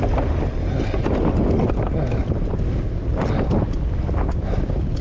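Wind buffeting the microphone of a camera on a mountain bike descending a rough downhill trail, with tyres running over dirt and rock and the bike clattering sharply over bumps several times.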